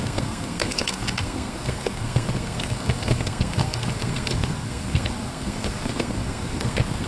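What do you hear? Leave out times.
Typing on a computer keyboard: irregular key clicks.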